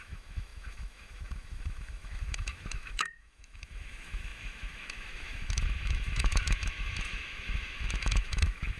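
Mountain bike riding fast down a dirt trail: a continuous rumble and rattle from the tyres and frame, with frequent sharp clicks and knocks. A sharp clack comes about three seconds in, followed by a brief lull.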